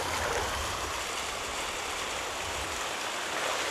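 Steady rush of a flowing creek's current, with a low rumble under it that stops about three seconds in.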